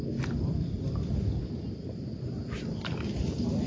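Low, uneven rumble on the microphone with a few faint clicks, the kind of noise a phone picks up when it is held against clothing outdoors.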